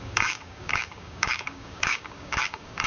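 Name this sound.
ratchet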